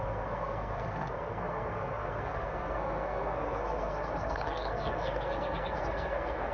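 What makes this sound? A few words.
electric train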